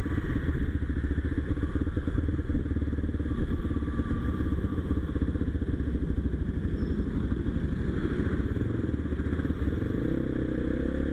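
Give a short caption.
Motorcycle engine running on the move, its note rising and falling with the throttle over a steady low rumble.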